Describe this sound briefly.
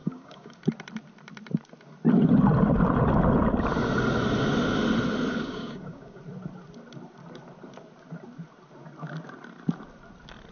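Scuba diver breathing through a regulator underwater.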